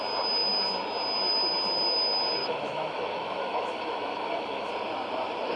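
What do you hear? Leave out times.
Shortwave AM broadcast in Urdu from Radio Afghanistan on 6100 kHz, played through a Sony ICF-2001D receiver's speaker: a voice half-buried in steady hiss and atmospheric noise.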